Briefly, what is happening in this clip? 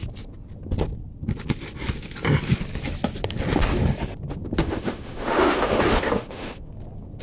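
Paper instruction sheets and packaging being handled.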